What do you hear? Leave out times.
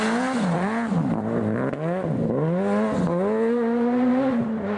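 Rally cars driven flat out on a snow stage, engines revving high and dropping again and again as each car passes. Several cars are heard in turn, with abrupt cuts between them.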